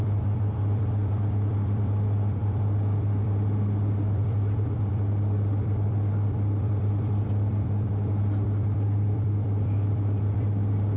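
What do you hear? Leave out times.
Cabin drone of a Bombardier Dash 8 Q400's Pratt & Whitney PW150A turboprops, heard from a seat beside the engine during the descent to landing: a steady low propeller hum with a fainter tone an octave above it, over a rush of engine and airflow noise.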